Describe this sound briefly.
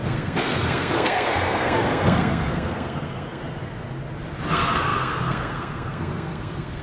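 A few sharp knocks of a squash ball struck by rackets and hitting the court walls, ringing in the enclosed court.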